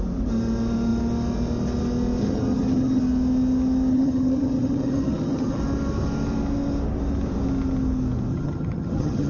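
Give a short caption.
BMW 325i race car's straight-six engine heard from inside the stripped cabin under hard acceleration.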